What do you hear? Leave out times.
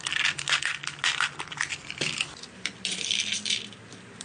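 Close-miked handling of small clear plastic snack bags and a small plastic latched box: crinkling plastic and sharp plastic clicks coming in quick clusters, with short pauses between.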